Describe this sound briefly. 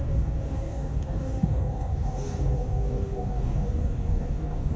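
Dubai Metro train heard from inside the carriage: a steady low rumble with a faint motor whine that slowly falls in pitch as the train slows into a station.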